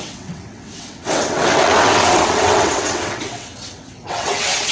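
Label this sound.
water splashing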